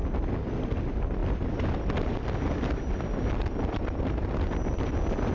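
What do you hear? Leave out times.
Strong force 6 wind buffeting the microphone on the deck of a sailboat under sail, a loud, steady rumble.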